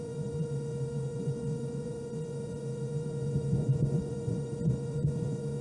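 Steady electrical hum with a held mid-pitched tone in a quiet room, and a few soft knocks about three and a half to four and a half seconds in.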